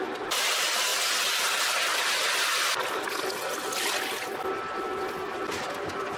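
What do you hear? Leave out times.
Liquid being poured into a pot of oxtail pieces.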